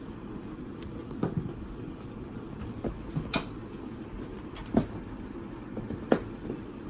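Balinese kittens playing on a carpet: a handful of short, soft taps and thumps from their pouncing and scuffling, over a steady background hiss.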